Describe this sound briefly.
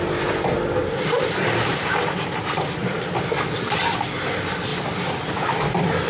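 Brazilian jiu-jitsu sparring on foam mats: scattered thuds and slaps of bodies, hands and feet on the mats and the rustle of gi cloth, over a steady hiss of room noise.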